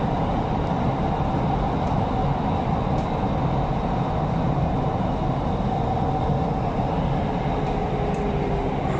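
Steady running noise inside a Doha Metro electric train car. A faint whine slides slowly down in pitch over the second half, as the train slows for a station.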